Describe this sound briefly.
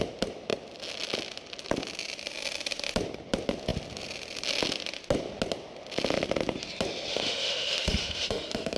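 Many fireworks going off in quick succession.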